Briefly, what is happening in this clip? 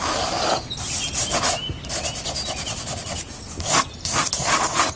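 Pencil scratching and shading on paper in quick, uneven strokes.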